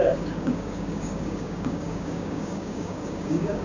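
Stylus writing on an interactive whiteboard screen: faint, scattered taps and scratches of the pen tip on the glass.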